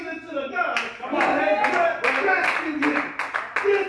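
Hands clapping, several claps a second, starting about a second in, under a man's preaching voice that carries on throughout.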